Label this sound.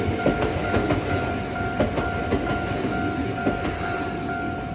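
train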